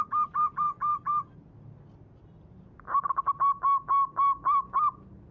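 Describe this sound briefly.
Zebra dove (perkutut) cooing.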